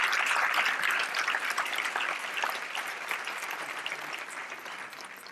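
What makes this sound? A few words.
applause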